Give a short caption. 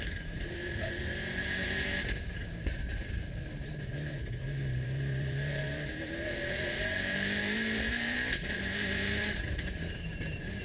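Mitsubishi Lancer Evolution's turbocharged four-cylinder engine heard from inside the cabin, revving hard through the gears. The pitch climbs again and again as it accelerates and upshifts, and falls away as it brakes and downshifts for the bends, over a steady high whine.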